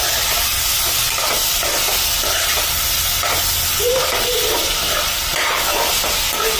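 Chopped vegetables sizzling in hot oil in a kadai while a spatula stirs them: a steady frying hiss with scattered scrapes and clicks of the spatula against the pan.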